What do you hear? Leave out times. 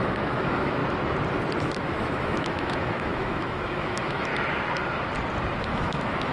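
Airbus A380-800's four Engine Alliance GP7200 turbofans at taxi power.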